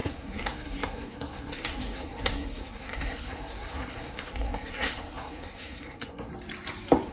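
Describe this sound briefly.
Hands squishing and kneading raw ground-beef meatball mixture in a metal bowl: a faint, wet squelching with a few sharp knocks.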